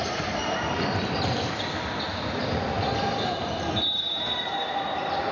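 Basketball bouncing during game play, over a steady din of voices and court noise. A short, high-pitched steady tone sounds about three and a half seconds in.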